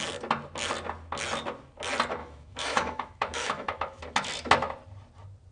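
Hand ratchet on a long socket extension tightening the bolt of a steel skid-plate mounting post. Its pawl rasps in short strokes about two to three times a second, and the strokes stop near the end.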